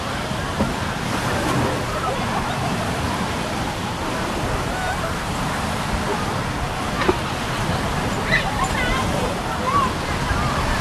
Van Buren State Park, South Haven, Michigan, USA - Van Buren Beach
Ambient recording at Van Buren State Park Beach.
Michigan, United States, 23 July 2021, ~15:00